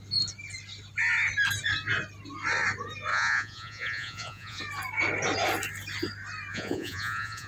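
Crows cawing: a few short, harsh caws in the first few seconds, then thinner, drawn-out calls that fall in pitch.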